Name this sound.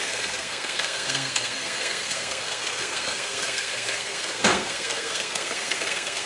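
machine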